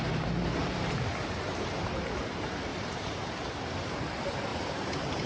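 A boat motor's low hum dies away about a second in, leaving a steady rush of wind and water, with a few faint clicks near the end.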